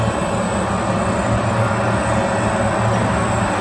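Glass-lamination pre-press line running: the heating oven and roller conveyor give steady machine noise with a low hum.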